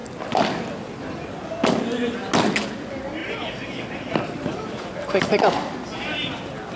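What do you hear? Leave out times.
A padel rally.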